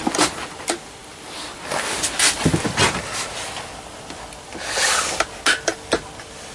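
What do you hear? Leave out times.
Footsteps and scattered knocks on a wooden plank floor, with handling rustles in between, in a small wood-lined room.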